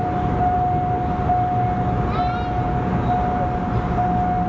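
Level-crossing warning signal sounding a steady high tone that breaks briefly about once a second, over the low running of a standing diesel railcar; a short squeal about two seconds in.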